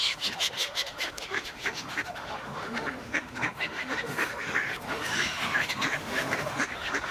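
A flock of Canada geese and mallards calling together: a busy, continuous mix of many short, overlapping goose honks and duck quacks.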